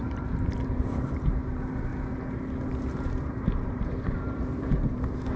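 Wind rumbling and buffeting on the microphone, with a steady low hum underneath.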